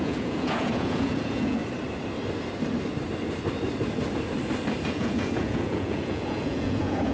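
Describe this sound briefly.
Double-stack container well cars of a freight train rolling past at speed.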